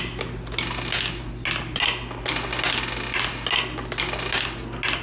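Marbles rolling down a wooden marble timer's zigzag ramps, clicking against the wood and against each other in irregular sharp taps, about two or three a second, as they drop one by one to the bottom.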